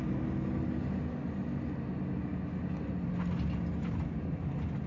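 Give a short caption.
Scania DSC9 310 hp straight-six diesel engine of a 1999 Scania L94UB bus running steadily under way, heard inside the passenger cabin over tyre and road noise.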